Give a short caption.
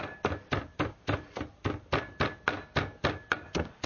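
Wooden pestle pounding chopped herbs in a clay mortar to make a spice paste.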